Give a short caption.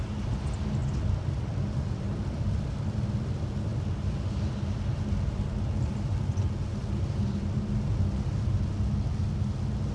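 Car rumble and tyre noise from inside the cabin while driving on a rain-soaked road, with a steady hiss of rain and spray.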